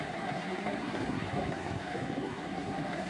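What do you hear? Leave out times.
Kubota combine harvester's diesel engine and machinery running steadily.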